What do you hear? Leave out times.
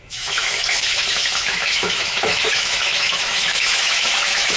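Pieces of seasoned whiting frying in hot palm and vegetable oil in a frying pan.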